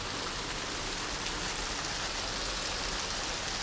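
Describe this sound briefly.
Two small waterfalls pouring down a mossy rock face into a shallow pool.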